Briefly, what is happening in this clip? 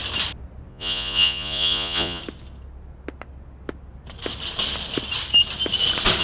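A barred metal gate and its keys and lock rattling and jangling as the gate is unlocked and opened, in three bursts.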